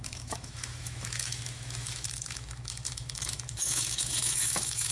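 Small plastic packaging crinkling and rustling as a doll hair clip is unwrapped by hand, with scattered small clicks and one sharp click a little before the end. A low steady hum runs underneath.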